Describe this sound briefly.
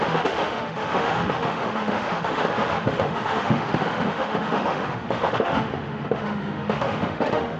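Fireworks going off.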